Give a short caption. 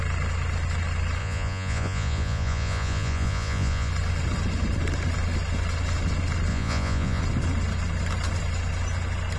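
Massey Ferguson 7250 DI tractor's diesel engine running steadily as it pulls and drives a round straw baler through paddy straw.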